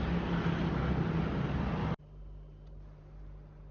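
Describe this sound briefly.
Street traffic noise, with motorbike and car engines running.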